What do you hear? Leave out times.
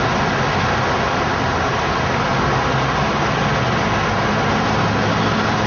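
Steady city street traffic noise, a continuous wash of passing cars and engines.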